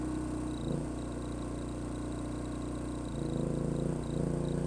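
Philking 4200 inverter generator's engine running steadily while powering an inverter welding machine, its note shifting between two steady pitches a few times as the welding load comes and goes.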